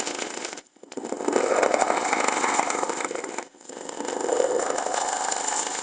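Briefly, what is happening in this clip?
Hand saw cutting through a softwood block clamped in a vise: continuous fast rasping strokes of the saw teeth through the wood.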